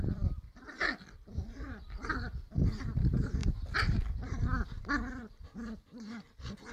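Bernese mountain dogs play-fighting: an irregular run of growls and short barks, with a sharper, louder bark about three and a half seconds in. The growling is play, not real aggression.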